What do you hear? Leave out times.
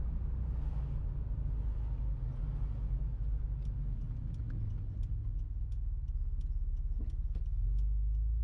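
2005 Chevrolet Impala 9C1's 3.8-litre V6 and road noise from inside the cabin while driving, a steady low rumble with the engine note rising and falling as the car speeds up and slows.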